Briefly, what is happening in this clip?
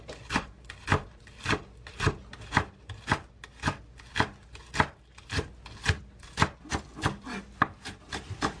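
Chef's knife chopping green onion, Korean zucchini and onion on a wooden cutting board.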